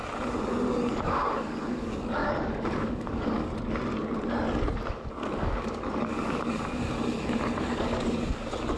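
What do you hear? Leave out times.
YT Jeffsy Pro 2017 full-suspension mountain bike descending a dry, hard, gravelly trail: steady tyre rolling and crunching noise with frequent knocks and rattles from the bike over the bumps, plus some wind buffeting on the microphone.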